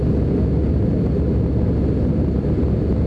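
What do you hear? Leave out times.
Steady low rumble of jet engine and rushing-air noise inside the cabin of an Airbus A319 in flight after takeoff, even and unchanging throughout.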